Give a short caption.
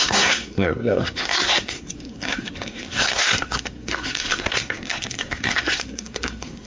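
The card backing of a plastic blister pack of trading cards being torn and peeled open by hand, in repeated bursts of tearing and crinkling.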